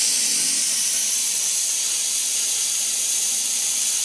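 Amtrol WX-250 well pressure tank draining out, a steady hiss.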